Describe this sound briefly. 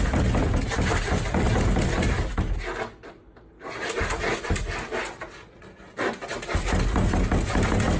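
A pug scratching rapidly at a closed door with its front paws, claws scraping on the door. It starts with a few faint taps.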